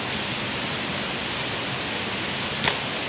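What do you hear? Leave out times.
A steady, even rushing hiss.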